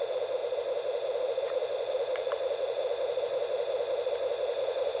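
Remote-control toy fire truck running: a steady mid-pitched hum with a few small clicks.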